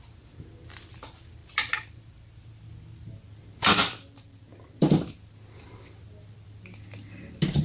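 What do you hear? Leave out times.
Utility knife blade cutting and prying at a firework rocket's nose cap and casing: a few separate sharp cracks and scrapes.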